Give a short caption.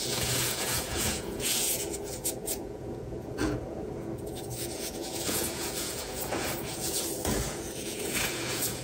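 Hands crushing molded shapes of black baking soda, a soft, irregular gritty crunching and rustle of powder crumbling through the fingers.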